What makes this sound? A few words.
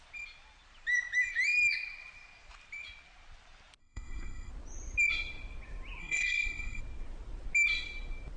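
magpie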